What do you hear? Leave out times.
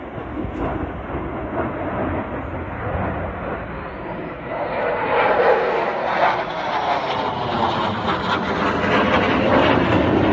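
Fighter jet's engine noise as it flies overhead.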